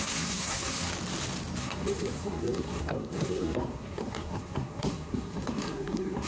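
Wooden rolling pin rolling dumpling dough on a cutting board, with several sharp knocks of the pin and hands against the board in the second half, over a steady low hum.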